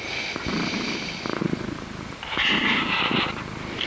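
Domestic cat purring close to the microphone, the purr rising and falling in pulses with its breathing. A louder airy, breathy stretch joins it in the second half.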